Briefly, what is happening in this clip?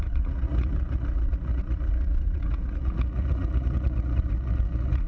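Steady hum of a racing kart's engine after a crash.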